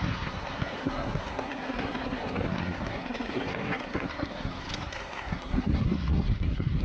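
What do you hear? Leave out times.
Wind buffeting the microphone of a riding mountain biker's camera over the crunch of bike tyres on a gravel trail.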